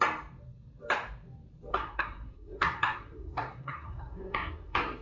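Spoon clinking against a glass bowl while stirring a pumpkin-and-milk mixture: a string of light, irregular clinks, roughly two a second, each ringing briefly.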